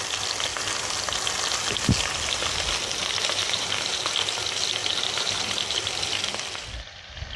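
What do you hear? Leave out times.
Barnsley lamb chops sizzling steadily in a frying pan on an induction hob.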